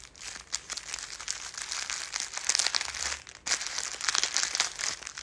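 Plastic film wrapper of a packaged onigiri crinkling and rustling as it is pulled apart and peeled off the nori, with a brief pause about three seconds in.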